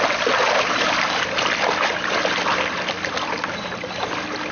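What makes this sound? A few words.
wading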